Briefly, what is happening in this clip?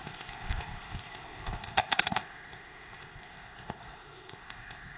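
Snowmobile engine running ahead at steady speed, its pitch rising and falling a little, while it tows a skier on a rope.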